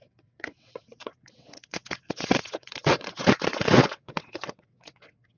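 Trading-card pack wrapper being torn open and crinkled by hand. The loudest, dense crinkling comes from about one to almost four seconds in, among light clicks of the cards being handled.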